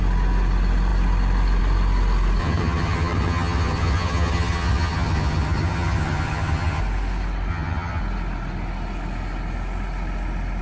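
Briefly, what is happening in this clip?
Backup alarm on a 2007 Freightliner M2 Elgin Broom Bear sweeper truck giving repeating beeps over the running diesel engine.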